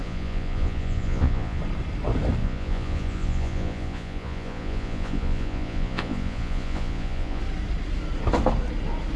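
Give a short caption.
Opel Astra's 1.6 petrol engine running at low revs as the car creeps down a steep, leaf-covered dirt track, with wind buffeting the microphone. A few sharp clicks stand out.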